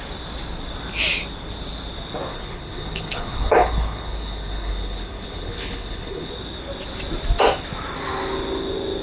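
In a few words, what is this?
darts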